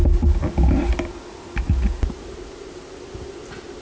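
Handling noise at a workbench: low rumbling bumps and a few light clicks that die away after about a second and a half, leaving quiet room tone with one or two more faint clicks.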